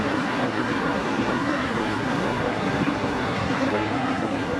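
Heavy diesel engines of a Caterpillar 6015B hydraulic mining excavator and its haul truck running steadily while the excavator dumps sand into the truck: a dense, even engine rumble with a low steady hum.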